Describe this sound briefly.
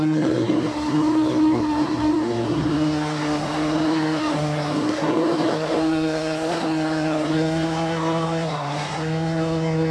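Pickup truck's engine held at high revs under full throttle as it churns through a deep mud pit, the tyres spinning and throwing mud.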